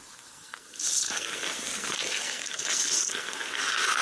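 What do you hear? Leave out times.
A hooked fish splashing and thrashing at the water surface as it is played in close.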